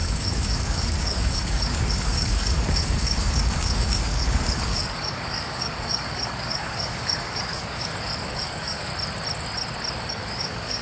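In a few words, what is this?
insects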